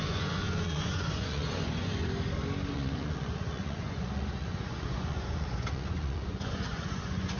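Steady low rumble of street traffic with a motor scooter engine in it, and a few faint light clicks in the second half.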